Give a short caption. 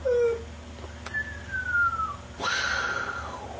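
Parrot calls over a steady low hum.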